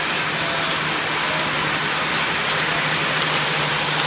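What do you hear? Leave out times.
Steady outdoor background noise with a low hum underneath.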